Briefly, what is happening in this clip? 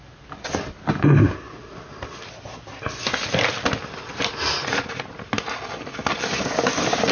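Paper record inner sleeve and cardboard LP jacket being handled, rustling and crinkling in stretches.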